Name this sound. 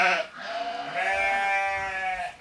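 bleat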